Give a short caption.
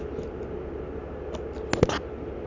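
Computer keyboard keys pressed a few times while code is typed.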